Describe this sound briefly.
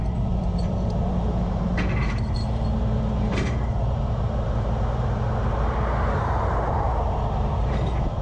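Highway traffic passing close by.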